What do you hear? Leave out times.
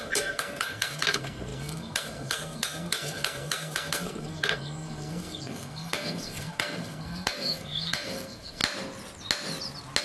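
Hand hammer forging a red-hot steel knife blade on a small steel anvil.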